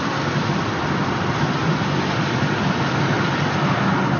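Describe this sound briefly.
Steady engine and road noise heard from inside the cabin of a moving Citroën van.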